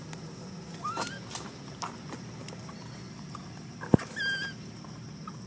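A baby monkey giving short, high squeaky cries: a rising squeak about a second in and another brief cry past the middle. A sharp click just before the second cry is the loudest sound.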